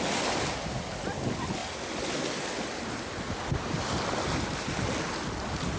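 Small sea waves breaking and washing up over wet sand at the water's edge, with wind buffeting the microphone. A single sharp knock a little over three seconds in.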